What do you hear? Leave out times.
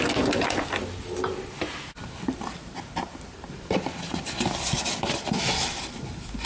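Wooden spoon stirring an orange juice and cornstarch mixture in a stainless steel pot: liquid sloshing and spoon scraping, with a few sharp knocks of the spoon against the pot.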